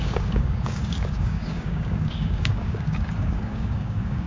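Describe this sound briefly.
Waders sloshing and splashing through shallow pond water as a person wades in, with scattered small splashes and clicks.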